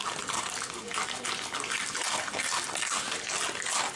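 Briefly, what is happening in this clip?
Miniature pinschers crunching Cheerios off a tile floor: a steady run of small crisp clicks.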